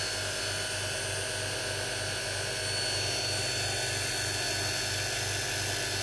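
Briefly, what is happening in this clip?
Electric motor belt-driving a Jawa/ČZ motorcycle dynamo on a test bench, running steadily with a hum and a whine.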